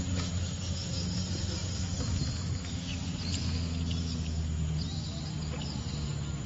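A motor's steady low drone, with a faint steady high whine above it and a few faint high chirps and ticks.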